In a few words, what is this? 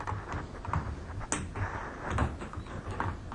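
quick-release mount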